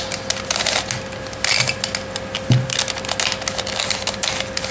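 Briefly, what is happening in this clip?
A plastic 3x3x3 mirror cube (an irregular shape-shifting Rubik's-type cube) being turned by hand during a solve: quick, irregular clusters of clicks and clacks as its layers snap round.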